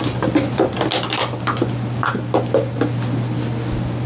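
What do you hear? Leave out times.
A dog biting and mouthing a plastic water bottle.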